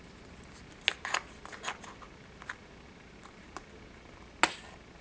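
A FRED ration can opener cutting into the tin lid of a vintage B-3 ration can: a few faint, sharp metal clicks and scrapes, scattered, the strongest about a second in and near the end.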